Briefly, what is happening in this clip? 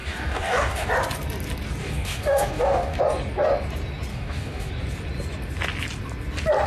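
Dog barking during rough play, in four short runs of three to six quick barks each.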